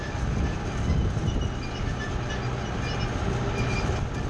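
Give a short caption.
Kubota tractor's diesel engine running steadily under load, pulling a hay wheel rake, with a continuous mechanical rattle from the tractor and rake.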